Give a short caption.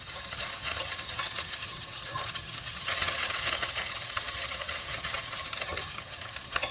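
Shredded taro patties sizzling and crackling as they fry in oil in a stainless steel pan.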